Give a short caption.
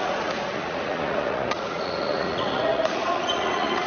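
Badminton rally.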